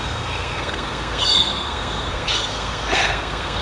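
Outdoor ambience with a steady low background noise and a few short, high bird calls, one about one and a half seconds in and another about a second later, then a brief soft rush of noise a little past three seconds.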